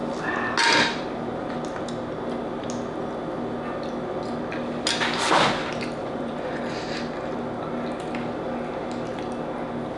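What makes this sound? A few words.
dishes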